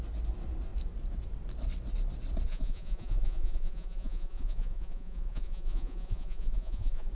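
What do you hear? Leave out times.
Watercolour pencil scratching across embossed watercolour paper in stretches of short strokes, with brief pauses between them.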